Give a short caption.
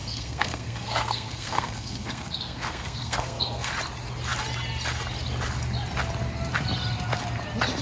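A flock of sheep on the move.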